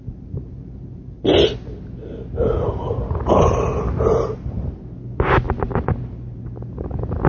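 A person's sharp huff of breath, then a longer breathy exhale. After that comes a quick run of sharp clicks or rattles, about five seconds in.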